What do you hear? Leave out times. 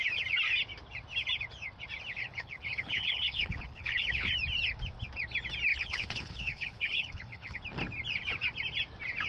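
A flock of young meat chickens peeping all at once: many short, high calls overlapping without a break.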